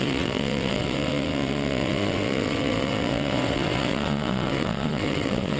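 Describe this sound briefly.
Racing go-kart engine heard from onboard, running hard.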